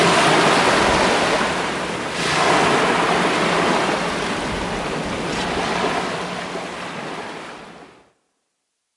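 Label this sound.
sea water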